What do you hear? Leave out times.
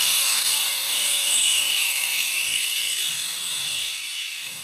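Handheld angle grinder with a cutting disc cutting into a plastic drain pipe.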